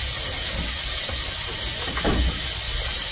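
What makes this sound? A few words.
refrigerator door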